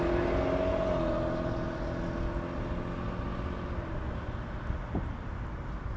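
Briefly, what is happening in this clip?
Street traffic.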